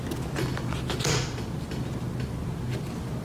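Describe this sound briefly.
Tarot cards being handled and turned over.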